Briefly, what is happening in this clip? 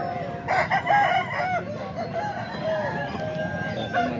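Roosters crowing and clucking, several calls overlapping.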